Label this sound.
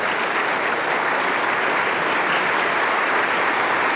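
crowd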